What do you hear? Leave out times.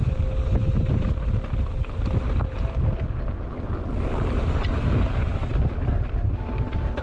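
Mountain bike descending a dirt trail: steady, loud wind rush on the camera microphone mixed with tyre and suspension rumble from the trail surface.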